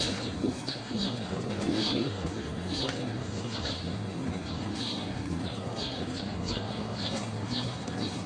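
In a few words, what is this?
bird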